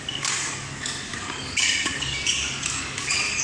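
Badminton hall sounds: sharp racket hits on shuttlecocks and short shoe squeaks on the court floor, echoing in a large hall, with the loudest hit about one and a half seconds in.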